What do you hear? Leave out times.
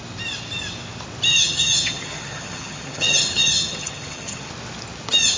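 Blue jays calling: harsh, downward-slurred 'jay' calls, mostly in pairs.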